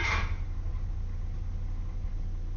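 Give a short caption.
A steady low hum.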